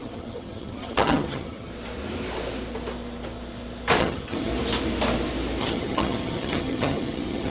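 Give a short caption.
Red plastic food trays knocking and clattering as they are handled and stacked.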